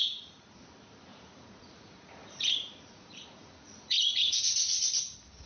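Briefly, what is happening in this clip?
Budgerigars calling.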